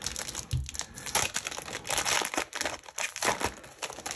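A Magic: The Gathering booster pack's wrapper crinkling and tearing as it is handled and opened: an irregular run of crackles with a few louder bursts.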